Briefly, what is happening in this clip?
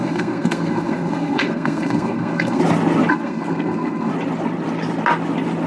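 Cloth wiping over a black sink and its chrome tap: faint rubbing, with a few light, sharp knocks.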